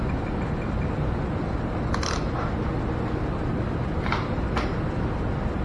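A few faint metallic clicks of a socket being changed on a torque wrench: a short rattle about one and a half seconds in, then two sharp clicks near the middle-to-late part, over quiet garage room tone.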